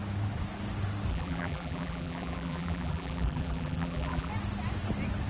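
Motorboat engine running at a steady high drone while towing, over the rush of churning water and wake.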